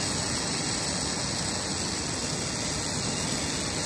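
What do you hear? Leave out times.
MIG welding arc giving a steady, even hiss as a carriage-mounted torch runs a continuous bead along a steel plate.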